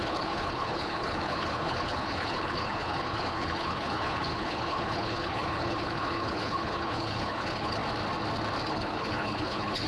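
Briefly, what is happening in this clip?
Steam road engine running along a road, heard from its footplate: a steady fast clatter of the motion and gearing with a faint steady whine through it.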